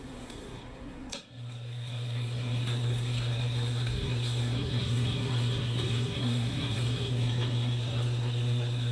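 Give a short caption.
AMEGA M-3 16mm synchronous recorder's transport switched on and off.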